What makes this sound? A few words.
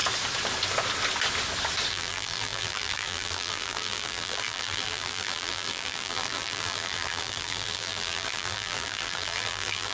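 pattering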